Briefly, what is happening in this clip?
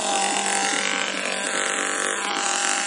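Makita EB5300TH four-stroke backpack leaf blower running at a steady high throttle, revved up and down in quick bursts several times.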